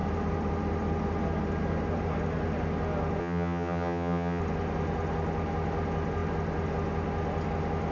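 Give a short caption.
Diesel locomotive engine running steadily close by, a constant heavy hum with a few fixed tones.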